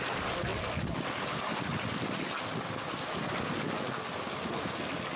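Push broom scrubbing the floor of a plastic geomembrane fish tank under shallow water, the bristles swishing and splashing the water in irregular strokes.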